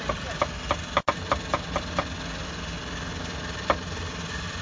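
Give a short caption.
A cleaver chopping meat on a wooden block.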